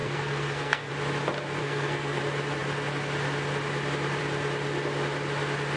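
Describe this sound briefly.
Table saw with a dado blade stack starting up and running steadily.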